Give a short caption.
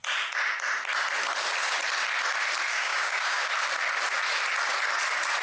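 An audience of a few dozen people applauding.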